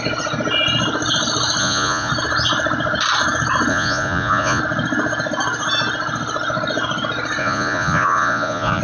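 Rubber and metal parts of a truck tyre being handled and fitted by hand, with one sharp knock about three and a half seconds in and a few lighter knocks after it, over a steady background hum.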